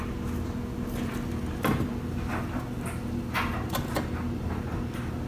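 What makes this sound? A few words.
knock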